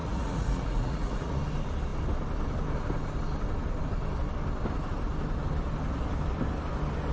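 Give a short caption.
A moving train.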